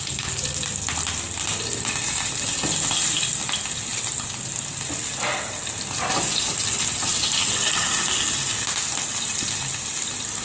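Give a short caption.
Tempering in hot oil in a small steel frying pan: cumin seeds and green chillies frying.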